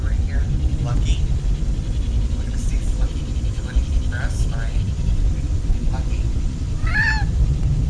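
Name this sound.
cat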